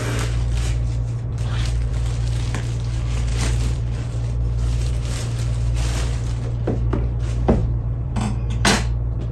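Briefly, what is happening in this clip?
A plastic mailer bag rustling and crinkling as it is cut open with scissors, with scattered knocks and clicks as the package and a cardboard box are handled on a tabletop. A steady low hum runs underneath.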